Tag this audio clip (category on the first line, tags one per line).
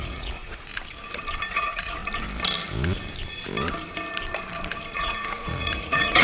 Sound effects > Objects / House appliances
junk
metal
musique-concrete
objet-sonore
acousmatic
Soma
Soundwich